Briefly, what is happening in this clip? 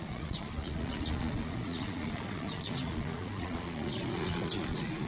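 Small birds chirping in short, scattered calls over a steady high insect buzz, with a low steady hum underneath.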